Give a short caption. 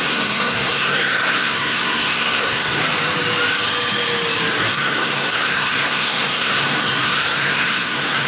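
Electric slot cars running on a large multi-lane track, their small motors whining and rising and falling in pitch as they speed up and slow through the corners, over a steady hiss.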